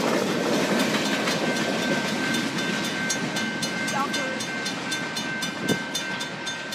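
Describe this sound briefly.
Freight cars rolling past over the rails with wheels clacking, fading as the train moves away. A grade-crossing bell rings steadily and comes through clearer as the train recedes.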